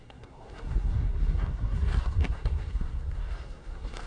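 Low rumble on the handheld camera's microphone with scattered footfalls and knocks as the camera is carried quickly along a dirt trail, starting about a second in.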